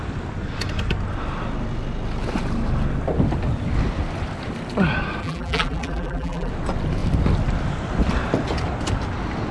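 Wind on the microphone and water moving around a small fishing boat. A few sharp knocks and splashes come as a jack crevalle is swung aboard and hits the deck.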